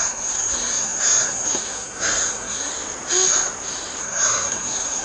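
Silty river water rushing around a whitewater kayak, with paddle strokes splashing about once a second and a steady high-pitched whine throughout.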